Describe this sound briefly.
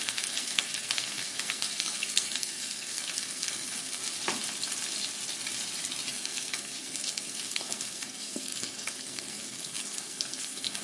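Dusted, peppered crocodilefish fillets frying in an oiled pan.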